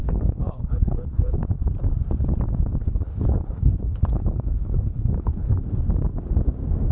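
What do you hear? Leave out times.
Racehorses galloping on turf, close, rapid hoofbeats with heavy wind noise on the rider's camera microphone.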